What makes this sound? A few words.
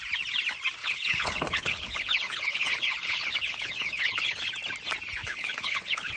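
chicken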